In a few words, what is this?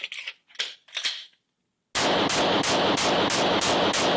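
pistol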